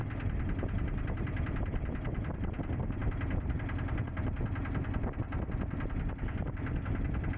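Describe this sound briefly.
Boat motor running steadily at an even pitch, with no change in speed.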